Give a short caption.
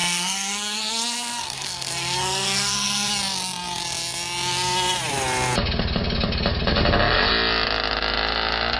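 The RCMK 30.5 cc two-stroke engine of a 1/5-scale gas RC buggy running hard as it drives. Its pitch rises and falls over and over as the throttle is blipped and released, with a few abrupt jumps where clips are joined.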